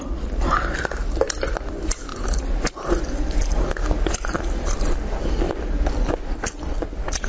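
Close-miked chewing of a soft, chewy candy on a stick, with many scattered small mouth clicks; the candy is very chewy.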